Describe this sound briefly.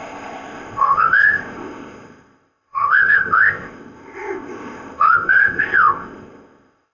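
A man whistling: several short phrases of mostly rising notes with brief pauses between them.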